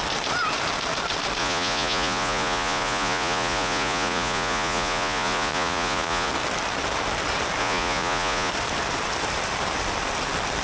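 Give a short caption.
Steady rain falling, a continuous even hiss of rain on surfaces, with a couple of faint short squeaks.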